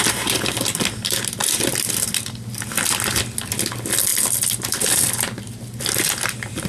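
A plastic M&M's candy bag crinkling and crackling in the hands as it is torn open, in irregular rustling spurts.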